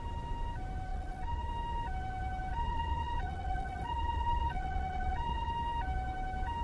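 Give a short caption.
Japanese two-tone ambulance siren sounding its hi-lo "pee-poh" call.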